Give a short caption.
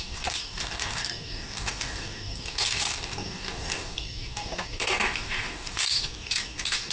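Small clicks and rattles of a plastic prescription pill bottle and toiletries handled on a bathroom counter, in scattered short bursts.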